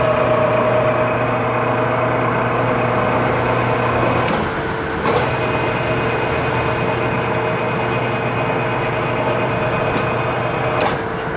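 Aronson welding positioner's single-phase electric tilt drive running as the table tilts, a steady motor and gear whine with several high tones. Sharp clicks about four and a half seconds in and again near the end mark changes in the drive's sound.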